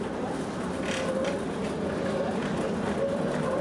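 Tram running, heard from inside the passenger car: a steady rolling noise of wheels on rails, with a faint wavering whine.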